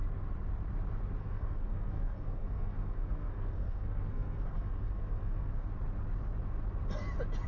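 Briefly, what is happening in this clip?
Steady low rumble of a car driving on a paved road, heard from inside the vehicle.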